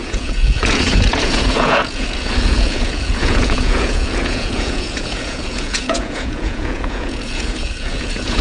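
Mountain bike riding fast down a dirt trail: a steady rush of tyre and riding noise, with a few sharp knocks from bumps in the first couple of seconds.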